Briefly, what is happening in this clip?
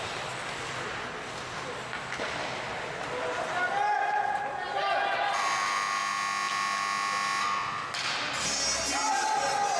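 Voices calling out across an indoor ice hockey rink, with scattered sharp knocks of sticks and puck.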